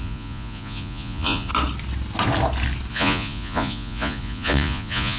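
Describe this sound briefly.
Wooden spatula stirring and tossing penne pasta in a stainless steel wok.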